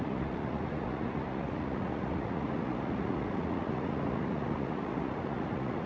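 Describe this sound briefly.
Shallow river flowing, a steady rushing of water over its stony bed.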